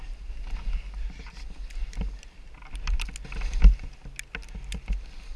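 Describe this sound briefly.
Skis swishing and scraping through soft snow on downhill turns, with wind rumbling on the camera microphone and scattered sharp clicks.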